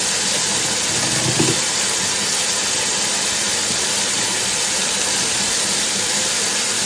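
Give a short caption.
Kitchen faucet running a steady stream into a stainless steel sink while a catfish is cut on a cutting board, with a few soft knocks.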